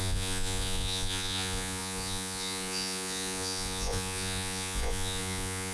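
Outdoor ambience with a low, gusting rumble of wind on the microphone, faint bird chirps, and two sharp clicks about a second apart past the middle.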